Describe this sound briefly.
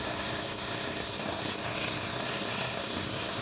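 Firman FPG1500L four-stroke gasoline generator being pull-started. A few recoil pulls.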